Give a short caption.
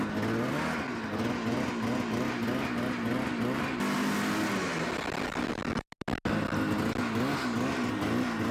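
1980 Arctic Cat El Tigre 5000 snowmobile's free-air two-stroke twin running just after being pull-started, now sparking on its new CDI and coil.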